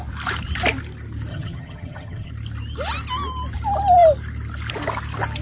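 Shallow flowing water splashing and trickling around children's feet and hands as they wade and feel for fish. A few short, high children's cries break in, the loudest one falling in pitch about three and a half seconds in.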